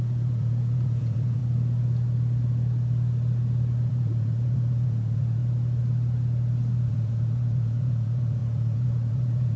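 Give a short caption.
A steady low hum on one unchanging tone, with no rise or fall, over faint room noise.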